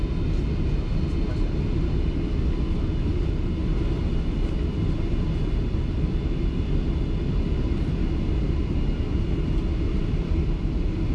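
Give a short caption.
Cabin noise of a Boeing 777-200 airliner on final approach, heard from a front-row window seat. A steady, dense low rumble of airflow and the twin engines, with faint steady whining tones higher up.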